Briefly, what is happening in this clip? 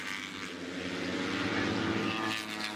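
Racing motorcycle engines running at high revs as bikes pass on the circuit, several at once, their pitch rising and falling with passes and gear changes.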